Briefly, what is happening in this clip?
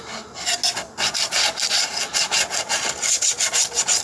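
Steel wool scrubbing paint-stripper-softened paint off a sheet-metal engine fuel tank in quick, repeated back-and-forth scraping strokes.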